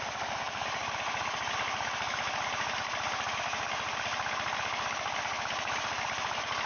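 A small stationary engine running steadily with a rapid, even firing beat, driving the water pump that feeds the hoses at a gold-mining pit.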